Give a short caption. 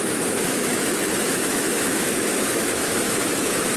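Fast, shallow river water rushing over boulders: a steady, even rush with no breaks.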